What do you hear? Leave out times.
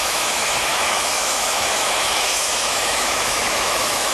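LMS Princess Royal class steam locomotive 6201 Princess Elizabeth blowing off steam through its safety valves: a loud, steady hiss. The valves have lifted because the boiler is at full working pressure.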